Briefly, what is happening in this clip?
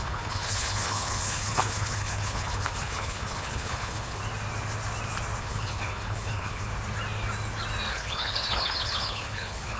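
Birds calling outdoors in short scattered bursts over a steady low hum.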